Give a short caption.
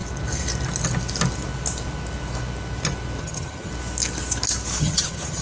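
Close-miked chewing and wet mouth sounds of a person eating soft food, rice and boiled cassava leaves, by hand.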